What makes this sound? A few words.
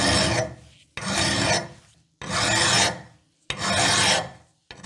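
file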